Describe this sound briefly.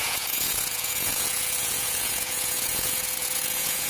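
Electric angle grinder with an abrasive cut-off disc cutting into a steel hoe blade: a steady motor whine over a harsh rasping hiss.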